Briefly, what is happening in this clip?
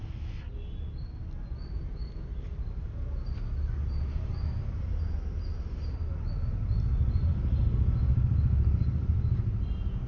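Outdoor ambience.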